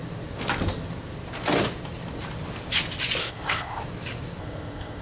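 A door being opened and handled: a few scattered short clicks and knocks over a faint room hum, the loudest about one and a half seconds in.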